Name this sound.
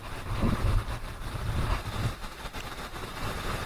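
microphone noise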